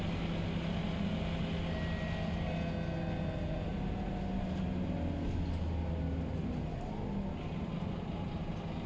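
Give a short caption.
Onboard a Scania K230UB city bus under way: its rear-mounted five-cylinder diesel runs with a steady low hum, and a whine rises and falls several times as the bus speeds up and slows. A few faint light rattles come through.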